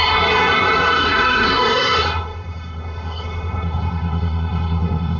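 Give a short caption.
Diesel freight locomotive's air horn, an Escanaba & Lake Superior SD40-2, sounding the grade-crossing signal of two long blasts, one short and one long. The horn has several chimes.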